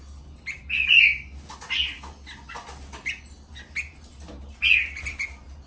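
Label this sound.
bulbul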